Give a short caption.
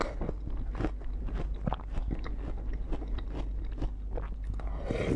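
Close-miked eating: chewing and crunching mouthfuls of yogurt with fruit pieces and oat flakes, with wet mouth clicks throughout and a few louder crunches spread through.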